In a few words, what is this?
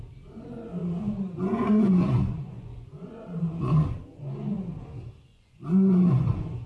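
elephant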